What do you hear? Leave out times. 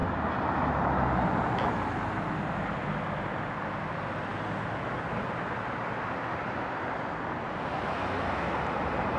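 Supercar engines and road traffic: a steady hiss of cars on the road.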